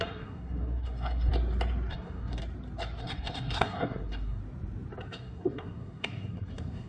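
Handling of a fingerprint door lock's metal and plastic panel as it is fitted onto a door: scattered clicks, taps and rubbing, thickest about two and a half to three and a half seconds in, with a low rumble around a second in.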